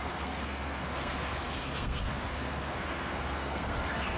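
Outdoor roadside ambience: small birds chirping a few short times over a steady low rumble, with two brief soft thumps. The background noise grows louder near the end.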